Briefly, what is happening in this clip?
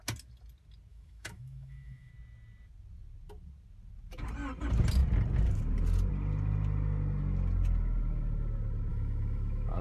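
Keys jangling and clicking at the ignition.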